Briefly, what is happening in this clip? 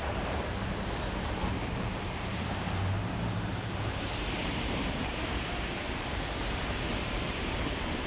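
Traffic on a rain-soaked street: car tyres hissing through standing water and engines rumbling as vehicles pass, over a steady wash of rain.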